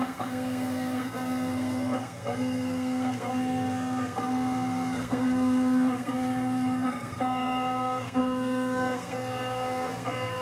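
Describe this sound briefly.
Dormer 1-inch five-insert high-feed mill on a horizontal CNC machining centre, roughing the top faces of hot-rolled A36 steel blocks without coolant.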